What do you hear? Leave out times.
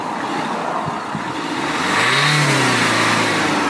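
Vauxhall Combo van's engine idling and being blipped.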